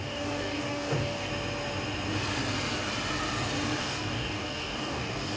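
Studer S33 CNC cylindrical grinding machine running, its grinding wheel spinning with a steady hum and hiss. There is a single click about a second in, and the hiss grows louder for about two seconds midway.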